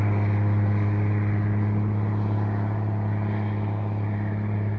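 Heavy truck's diesel engine pulling under a load of over a thousand concrete blocks, heard from on top of the load: a loud, steady, deep drone holding one pitch.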